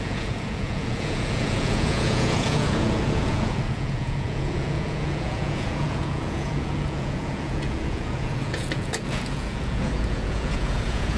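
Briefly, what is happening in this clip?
Steady road traffic: motor vehicles running and passing, swelling and fading, with a few sharp clicks.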